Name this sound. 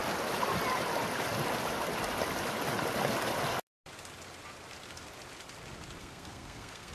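river water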